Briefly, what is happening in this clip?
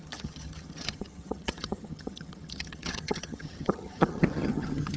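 Scattered light clicks and crinkles of hands handling food and a metal cooking pot during camp cooking.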